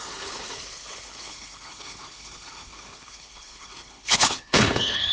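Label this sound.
firework mortar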